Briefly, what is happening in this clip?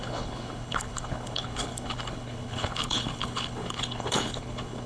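Close-miked eating: crunching bites into a fried egg roll and chewing, heard as many short crackles and clicks.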